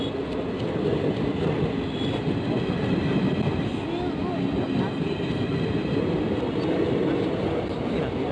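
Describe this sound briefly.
Passenger train coaches rolling past close by, a steady rumble of wheels on the rails throughout.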